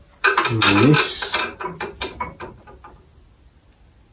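A quick run of about a dozen light metallic clicks, roughly six a second and fading, from hand tools and the mounting bolt as a front coilover shock is fitted into its chassis mount. A man's voice says one word just before the clicks start.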